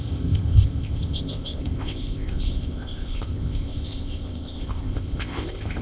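Outdoor pond-side ambience: a steady low rumble of wind on the microphone, with birds chirping and insects buzzing at a steady high pitch. Near the end a pole rod is swung and the rig lands on the water with a light splash.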